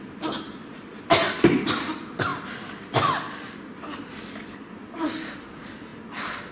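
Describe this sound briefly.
A woman's short grunts, gasps and coughs of pain and effort during a struggle, in about ten irregular bursts.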